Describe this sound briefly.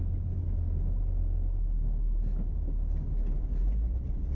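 Engine and drivetrain of an off-road four-wheel-drive vehicle crawling over a rough dirt trail, a steady low rumble heard from inside the cab.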